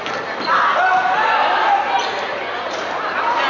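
Basketball game on a wooden gym floor: a few sharp knocks of the ball bouncing on the hardwood, with players and spectators calling out.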